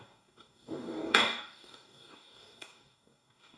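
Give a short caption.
Cutlery clinking and scraping on a dinner plate as food is picked at.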